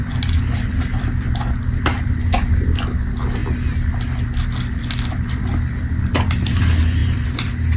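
Mini goldendoodle chewing dry kibble from a stainless steel bowl: scattered sharp crunches and clicks, a few seconds apart, over a faint steady low hum.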